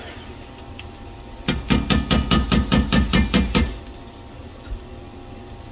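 A quick, even run of about a dozen sharp metal taps lasting about two seconds: a stick immersion blender's shaft being knocked against the rim of an enamelled cast-iron pot to shake off thick puréed soup.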